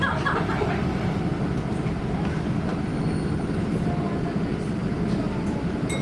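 City bus heard from inside the passenger cabin: a steady low drone of the engine and running gear, with a faint click or rattle near the end.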